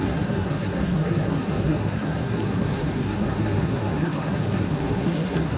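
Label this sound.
frying food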